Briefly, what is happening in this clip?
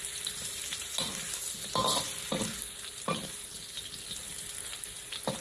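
Diced sausage frying in oil in a metal wok with a steady sizzle.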